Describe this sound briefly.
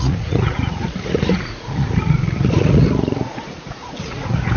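Lions growling while feeding on a kudu carcass.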